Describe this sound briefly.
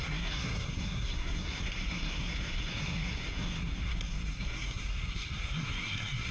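Wind buffeting an action camera's microphone during a fast speedflying descent, a loud, steady rush heaviest in the bass.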